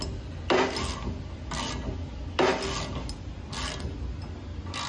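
Ratcheting on the threaded rod of a puller-type press that is forcing a timing sprocket onto an LS V8's crankshaft snout. Sharp clicks come about once a second, two of them much louder than the rest, as the very tight fit is worked on.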